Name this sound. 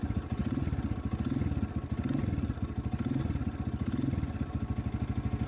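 motorcycle exhaust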